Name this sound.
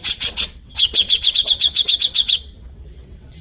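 bulbul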